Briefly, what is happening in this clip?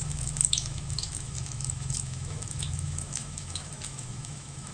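Battered shrimp patties (tortang hipon) frying in hot oil in a wok: a steady sizzle with many small pops and crackles.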